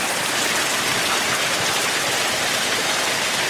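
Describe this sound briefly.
Small rocky mountain creek cascading over boulders: a steady sound of running, splashing water.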